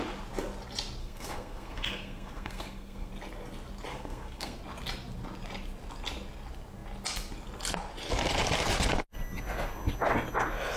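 Close-miked mouth sounds of a person chewing noodles: soft, wet clicks and smacks repeating irregularly. About eight and a half seconds in comes a louder, dense crackling burst that cuts off suddenly.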